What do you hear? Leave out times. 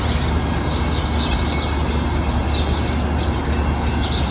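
A steady low rumble from an approaching train.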